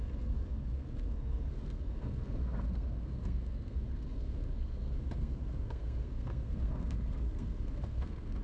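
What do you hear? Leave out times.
Car driving: a steady low rumble of engine and road noise, heard from inside the cabin, with a few faint ticks.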